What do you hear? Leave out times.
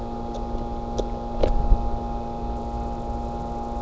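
Blue jay at a clear plastic window feeder of sunflower seeds.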